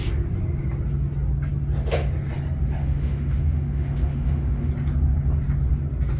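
Steady low mechanical hum with a couple of held low tones, and a single light click about two seconds in.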